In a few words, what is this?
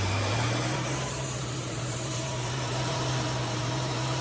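combine engine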